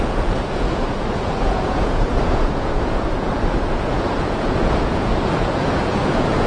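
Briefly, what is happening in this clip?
Ocean surf breaking and washing up the beach around the pier pilings, a steady wash of surf. Low rumbles of wind on the microphone run under it.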